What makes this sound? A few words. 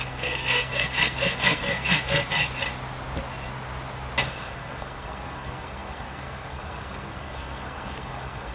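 scraping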